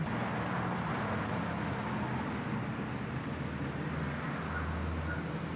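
Steady road-traffic noise: an even rushing hum of vehicles with a low drone underneath.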